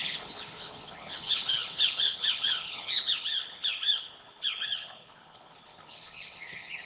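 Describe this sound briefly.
A group of keel-billed toucans calling from the treetops.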